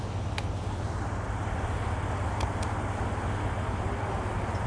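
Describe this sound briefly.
Steady city street traffic noise from cars idling in a stopped queue, with a constant low rumble and a few faint ticks.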